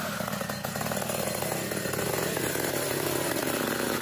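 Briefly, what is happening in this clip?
Chainsaw ripping lengthwise through a dense-grained ulin (Bornean ironwood) log, the engine running hard under load.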